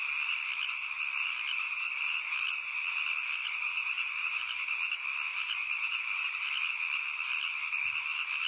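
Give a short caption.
A steady, dense chorus of many frogs calling at once, without pause.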